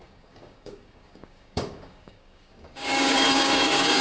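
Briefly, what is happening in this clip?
Mixer grinder (mixie) blending moringa leaves with water in its steel jar.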